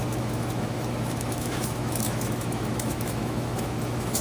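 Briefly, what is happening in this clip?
Small puppies scrabbling as they play-fight, their claws clicking and pattering in quick, irregular bursts on concrete and plastic mesh, over a steady low hum.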